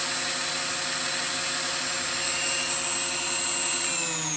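Electric RC helicopter's brushless motor and spinning rotor head holding full headspeed with a steady whine, after the ESC bailout has spooled the head straight back up from throttle cut. About four seconds in the whine starts to fall as the rotor winds down.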